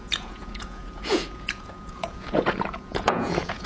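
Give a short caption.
Wet mouth noises of someone drinking and swishing water: slurps, squelches and clicks, with gulps as it is swallowed.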